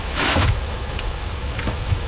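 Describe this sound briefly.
Hands and small tools working on an Acer Aspire V3 laptop during disassembly: irregular small clicks, taps and light scrapes of plastic parts and screws.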